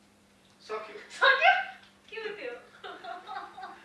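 Excited voices and laughter breaking out about a second in, with a couple of loud high-pitched cries, over a steady low electrical hum.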